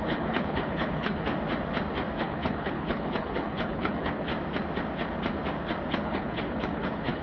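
Large slow-speed diesel engine with hydraulically operated valves running: a steady mechanical din with an even clatter of about five beats a second.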